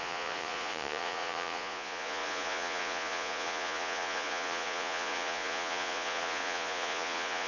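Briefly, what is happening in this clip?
Street traffic noise with vehicle engines idling.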